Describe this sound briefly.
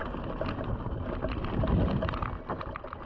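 Mountain bike being ridden along a dirt forest singletrack: tyre noise on the dirt and frequent rattles and clicks from the bike over bumps, over a steady low wind rumble on the microphone.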